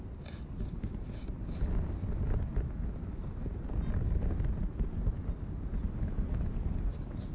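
Strong wind buffeting the microphone, a steady low rumble, with a few faint scrapes and knocks of a metal beach sand scoop digging into sand.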